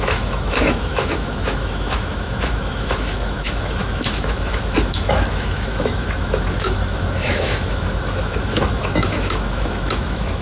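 Someone eating pork intestine curry close to the microphone: chewing, with scattered small clicks and a brief swish about seven and a half seconds in.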